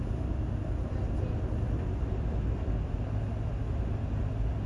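Steady low rumble of a running vehicle, even throughout with no distinct events.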